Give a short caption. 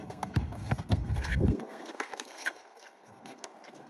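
A basketball bouncing on a concrete court, mixed with players' sneakers slapping and scuffing as they run.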